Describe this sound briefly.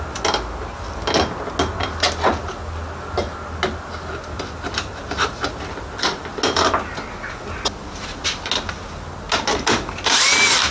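Sharp clicks and clinks of screws, a screwdriver and pliers handled on the sheet-metal chassis of a copier control panel and a steel bench.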